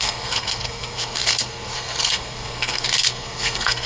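Folded origami paper crinkling and rustling in short, irregular crisp bursts as a paper pop-up roll-up is flattened and let spring back open by hand. The loudest rustle comes a little after three seconds in.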